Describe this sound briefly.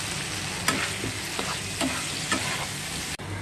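Chicken and potato pieces sizzling in hot oil in a frying pan, with a metal spatula scraping and tapping against the pan now and then.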